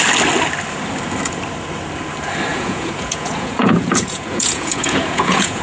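A hooked golden dorado splashing at the surface at the start, followed by sharp clicks and knocks from the fishing tackle and boat, the loudest a single knock about three and a half seconds in, with small metallic clicks after it.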